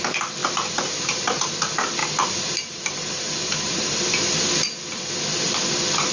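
Metal spoon clinking quickly against a glass as flour is stirred into water, over the steady sizzle of carrot, onion and tomato sauce frying in a pan. The clinking stops about two and a half seconds in, leaving only the sizzle, and picks up again near the end.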